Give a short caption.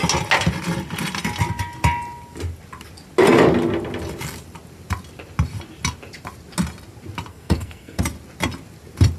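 Metal scoop and tongs clinking and scraping on an aluminium pot lid as glowing charcoal embers are tipped onto it and spread around, the coals clattering on the metal. This puts heat on top of the pot to steam the rice.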